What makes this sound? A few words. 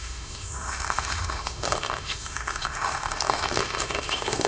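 water pouring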